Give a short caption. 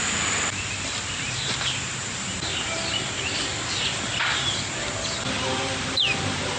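Mixed birdsong in an aviary: scattered short chirps over a steady background.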